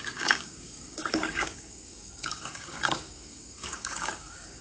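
Water trickling faintly as it is poured from a plastic cup into clear plastic cups, in several short pours that come and go.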